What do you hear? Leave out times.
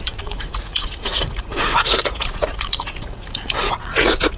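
Close-up eating sounds of sheep's head meat being pulled apart and chewed: wet crunching and crackling in irregular clusters.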